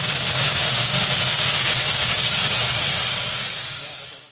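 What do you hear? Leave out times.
Handheld power tool working on material, its motor whine dipping and recovering as it takes load.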